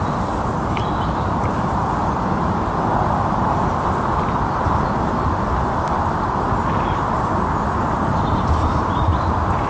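Steady outdoor background rush with a few faint high chirps, and two soft knocks about eight and a half seconds in.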